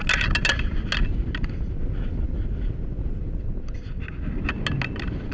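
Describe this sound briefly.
Wind from the glider's airspeed buffeting an action camera's microphone on a selfie stick during a tandem paraglider flight: a loud, steady low rumble.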